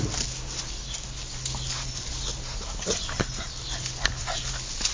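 German shorthaired pointer puppies playing in long grass: short squeaks and grunts among scattered rustles and clicks, over a steady low hum.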